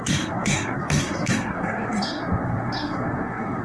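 Four quick clinks of a glass lid knocking against a steel cooking pot, in the first second and a half, each ringing briefly.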